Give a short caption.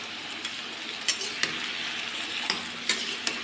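Cubed potatoes and cauliflower sizzling in hot oil in a kadhai, with a steady frying hiss.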